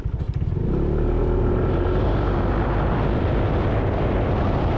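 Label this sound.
motorcycle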